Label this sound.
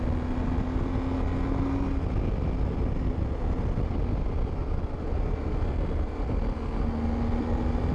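motorcycle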